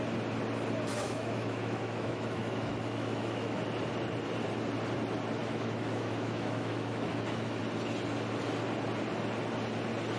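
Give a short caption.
Steady low hum inside an R160A subway car from its air conditioning and onboard equipment.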